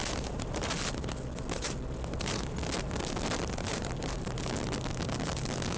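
Rally car engine running hard at a fairly steady pitch, heard from inside the cabin, over loud gravel road noise with many irregular clicks and rattles of stones under the car.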